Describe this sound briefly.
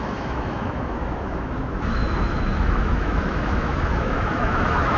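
City street traffic.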